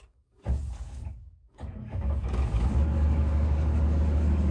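Fiat-Allis excavator's diesel engine being started with its rebuilt starter: a short burst of cranking about a second in, then the engine catches about two seconds in and runs steadily and loudly, heard from inside the cab. The rebuilt starter works.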